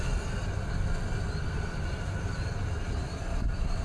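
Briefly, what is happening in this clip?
Gasoline pump running as it fills a vehicle's tank: a steady low rumble with a faint, even whine above it.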